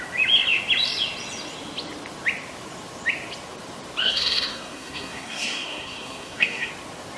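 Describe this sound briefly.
A songbird singing.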